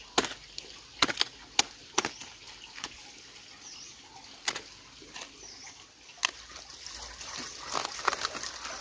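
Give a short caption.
Knife cutting through cabbage stems and crisp outer leaves being snapped and torn off the heads.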